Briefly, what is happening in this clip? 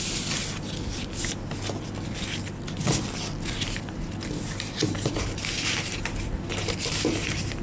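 Paper rustling and crinkling in irregular bursts as sheets are handled, folded and creased by hand, with a few light clicks.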